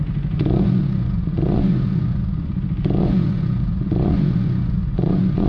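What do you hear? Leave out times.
KTM Duke 250's single-cylinder engine running with the stock silencer removed, through a short open bend pipe.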